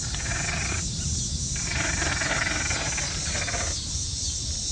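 RC rock crawler's electric motor and gears whirring in throttle bursts, a short one and then a longer one of about two seconds, over a steady low rumble.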